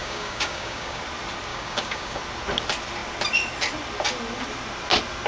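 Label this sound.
room tone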